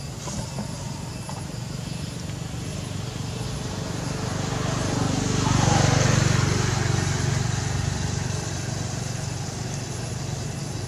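A motor vehicle passing, its noise building to a peak about halfway through with a falling pitch, then fading, over a steady low rumble.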